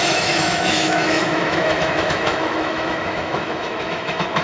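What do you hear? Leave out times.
A blue-and-cream electric locomotive running along the track, its wheels clattering over the rail joints, with a few steady tones from the machinery. It grows steadily quieter as it moves off into the distance.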